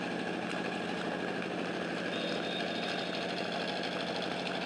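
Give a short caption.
An engine running steadily at an even idle, a constant unchanging drone, with a few faint clicks over it.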